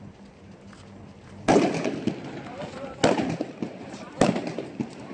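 Three loud, sharp blasts about a second or so apart, each followed by a short echo, heard during a street clash.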